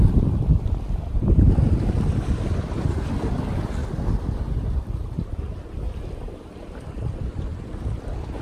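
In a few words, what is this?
wind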